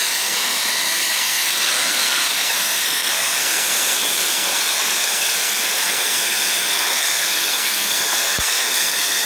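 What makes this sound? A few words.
pressure washer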